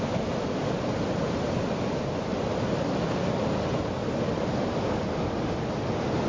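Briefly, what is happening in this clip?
River whitewater rushing over the lip of a large waterfall: a steady, loud rush of water with no breaks.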